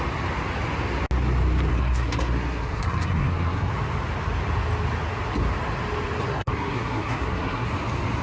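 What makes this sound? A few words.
traffic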